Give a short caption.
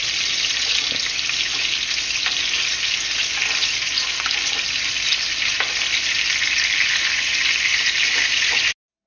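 Ground-beef mini seekh kebabs sizzling steadily in a frying pan, a dense frying hiss with a few small pops.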